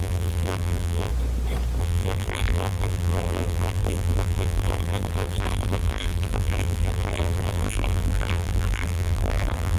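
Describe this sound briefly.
Close-miked chewing of pão de queijo, a chewy cheese bread: irregular soft wet mouth clicks and smacks, with a steady low hum underneath.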